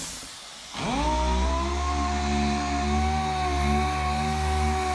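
An electric motor starts about a second in, spins up quickly and then runs at a steady pitch with a strong low hum.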